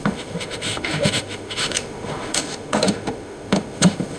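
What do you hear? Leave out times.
Irregular small metallic clicks and light scraping of a long screwdriver turning the top-cap screws of a Mikuni BST36SS motorcycle carburettor, tightening them down.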